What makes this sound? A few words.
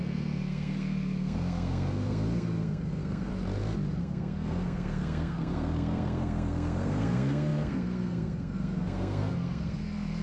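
kart engine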